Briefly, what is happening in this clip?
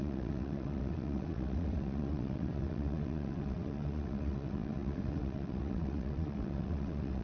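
Cabin noise inside a Boeing 737-800 taxiing on the ground: the CFM56-7B turbofans run at taxi power as a steady low drone and rush.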